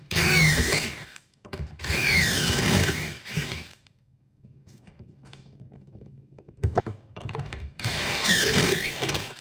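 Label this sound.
cordless drill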